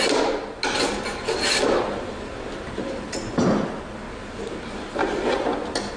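Small hand plane shaving the end of a wooden kayak strip in several short scraping strokes. About three and a half seconds in there is a single sharp knock, then a few light clicks as the strip is handled.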